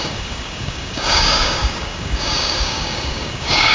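A woman breathing audibly and faintly while holding a stretch during a high-intensity workout: about three soft, hissy breaths a little over a second apart.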